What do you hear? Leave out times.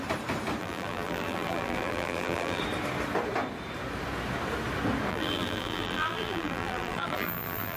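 Steady mechanical noise of street traffic.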